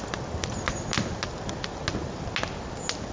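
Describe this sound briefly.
Wood campfire crackling.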